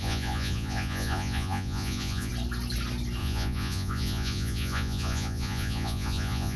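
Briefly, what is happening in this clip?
Indoor decorative waterfall running: water falling into its basin with a steady trickling splash and many small drips.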